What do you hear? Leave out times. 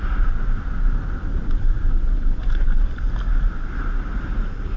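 Strong wind buffeting the camera microphone in uneven gusts, over choppy water around a drifting boat, with a steady hiss throughout.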